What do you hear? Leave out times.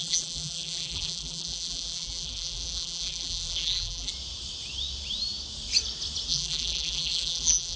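Caged green singers (yellow-fronted canaries) singing in short high chirps and quick rising and falling whistled notes, scattered all through, over a steady high hiss.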